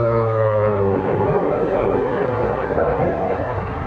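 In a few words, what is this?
car exhaust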